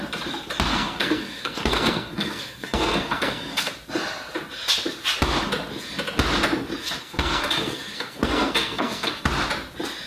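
Gloved hooks landing on a hanging heavy bag, a hard thump about once a second, about ten in all.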